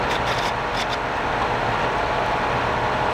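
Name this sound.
tractor engine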